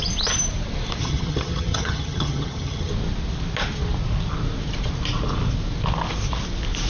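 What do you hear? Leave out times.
German shorthaired pointer puppies scuffling and playing on grass: scattered light taps and knocks.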